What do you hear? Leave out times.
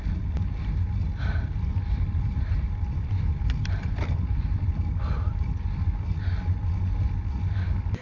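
Wind rumbling on the microphone of a bicycle-mounted camera riding fast down a paved mountain road, a heavy steady low rumble.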